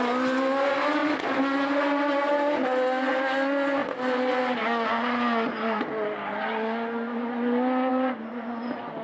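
A rally car's engine is held at high revs at full throttle, its pitch stepping through quick gear changes, with a few sharp cracks along the way. Near the end it turns quieter as the car moves off.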